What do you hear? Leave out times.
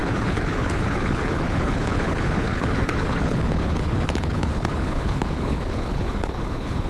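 Royal Enfield Interceptor 650's 648 cc parallel-twin engine running at high speed under heavy wind rush on the microphone.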